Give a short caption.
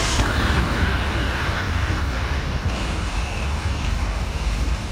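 Outdoor city street sound: a steady wash of traffic noise with a low rumble, no voices.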